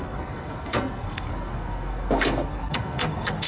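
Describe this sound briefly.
Clicks, knocks and clatter of a car battery being handled and swapped in an open engine bay.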